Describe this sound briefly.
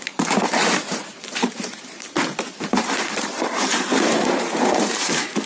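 Plastic stretch wrap and packing tape on a cardboard box crinkling and tearing as it is cut and pulled open with a utility knife, in irregular crackles.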